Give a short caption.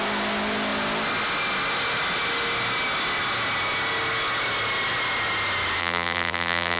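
Stage 2 Subaru WRX's turbocharged flat-four running hard on a chassis dynamometer during a power run.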